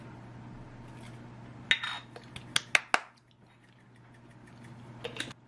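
Kitchenware clinking as a fried egg is served from a frying pan onto a ceramic plate: a cluster of sharp clinks about one and a half to two and a half seconds in, a few lighter clicks near the end and a last knock, over a steady low hum.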